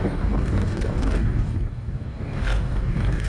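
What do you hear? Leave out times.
Wind buffeting a helmet camera's microphone during a fast mountain-bike descent on a dirt trail.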